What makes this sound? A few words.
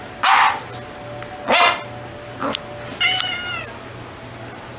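puppy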